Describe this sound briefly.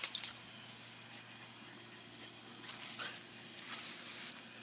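English cocker spaniel whimpering in short, squeaky whines that come in scattered bunches, with faint rustling and scuffling as it paws at a cat in dry leaves and mulch.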